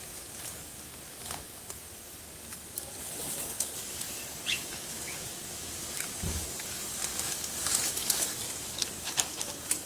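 Sulphur-crested cockatoo nibbling food from a hand: faint, irregular clicks and crunches of its beak, over quiet garden background.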